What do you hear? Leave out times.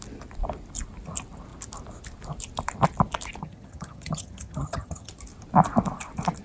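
Pomeranian eating wet dog food from a plate: quiet, intermittent wet chewing and licking smacks, with a few louder ones scattered through.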